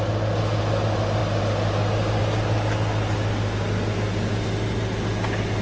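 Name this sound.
car engine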